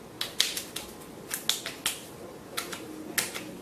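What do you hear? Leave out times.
Hands patting and slapping sunscreen onto the face.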